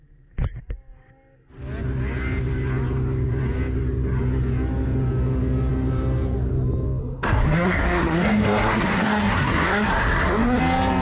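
A short knock, then a snowmobile engine running steadily. About halfway it turns louder and revs up and down over and over, its pitch rising and falling, and settles into a long high rev near the end.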